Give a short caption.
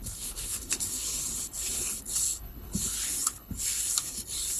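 Palms rubbing over a sheet of paper laid on an inked silicone tray.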